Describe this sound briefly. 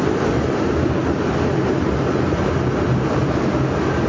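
R68 subway car heard from inside, running at speed along the track: a steady rumble of wheels on rail, with a faint steady high whine above it.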